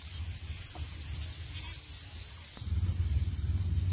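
Outdoor ambience: a low rumble that gets louder about three seconds in, with a few short, high bird chirps.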